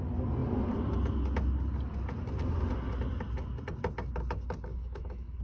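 Rustling and handling noise, then a run of small irregular clicks in the second half, as a black plastic door handle trim is pressed and worked into place on a hessian-covered van door card. A low steady hum runs underneath.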